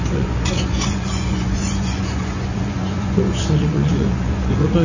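Low background chatter of voices over a steady low hum, with a sharp metallic clink of a metal spatula on the steel teppan griddle near the end.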